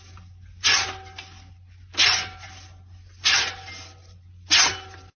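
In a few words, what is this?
cutting reel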